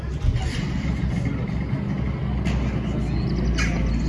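Steady low outdoor rumble, with two brief high sounds, one near three seconds in and one near the end. The swinging pendulum itself is silent.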